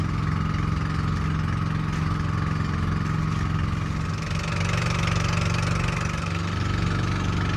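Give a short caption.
An engine running steadily at an even speed.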